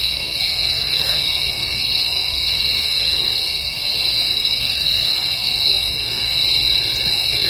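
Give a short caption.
Night insects, crickets among them, chirping steadily in a high chorus.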